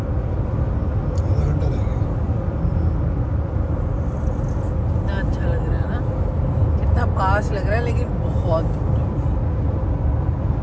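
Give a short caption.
Steady low road and engine rumble inside the cabin of a Honda car moving at highway speed.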